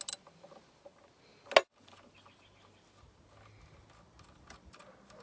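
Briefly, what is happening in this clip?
Socket ratchet clicking in quick strokes as a 13 mm bolt is worked loose.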